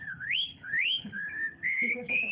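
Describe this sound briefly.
A boy whistling an imitation of a songbird's call.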